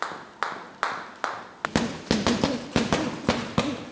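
Boxing gloves landing punches, sharp smacks at about two or three a second, turning into faster, denser combinations from about one and a half seconds in.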